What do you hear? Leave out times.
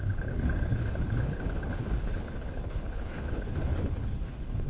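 Wind rushing over the microphone with a paramotor's engine and propeller running steadily in flight.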